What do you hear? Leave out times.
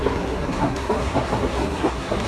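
Sri Lanka Railways S11 diesel multiple unit approaching and passing close beneath.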